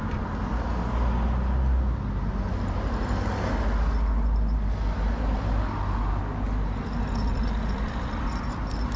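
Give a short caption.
Road traffic passing on the street alongside, swelling and fading several times, over a steady low wind rumble on the microphone.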